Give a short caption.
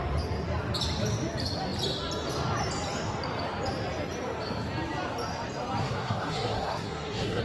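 Basketball game in a large gym: the ball bouncing on the hardwood floor and players' feet moving, with voices of players and spectators echoing through the hall.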